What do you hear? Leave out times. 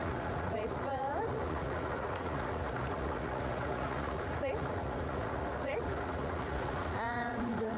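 Air-mix lottery draw machines running: a steady rushing whir of their blowers, which keep the numbered balls tossing inside the clear chambers.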